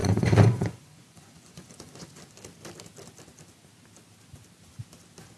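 Soft, irregular tapping of a paint-loaded sponge dabbed through a plastic stencil onto a wooden board. In the first second there is a short, louder burst of noise while the sponge is pressed into paint on a plate.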